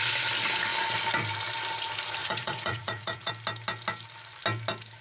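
Chopped onions hitting hot oil in an aluminium cooking pot: a loud sizzle that dies down over the first couple of seconds. Then a quick run of sharp metal taps, about six a second, as the steel bowl is knocked against the pot to empty it, with two more taps near the end.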